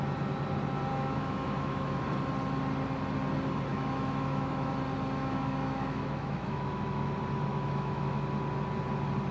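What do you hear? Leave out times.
Combine harvester's engine running steadily with an even hum.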